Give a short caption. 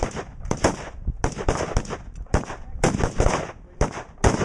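Rapid, irregular rifle fire from several shooters on a firing line, a .308 semi-automatic among them.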